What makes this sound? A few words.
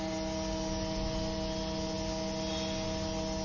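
air compressor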